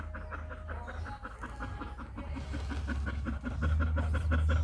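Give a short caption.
Mother dog in labour panting rapidly and evenly, over a low steady hum.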